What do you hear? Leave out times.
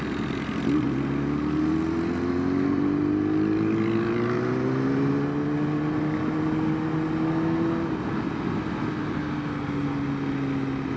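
Kawasaki ZX-10R's inline-four engine pulling through the gears under way, its pitch climbing with each acceleration and dropping back at each upshift several times.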